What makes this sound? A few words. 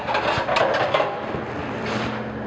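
whisk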